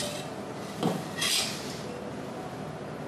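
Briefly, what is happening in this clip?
Whisk beating egg and coconut milk in a stainless steel bowl.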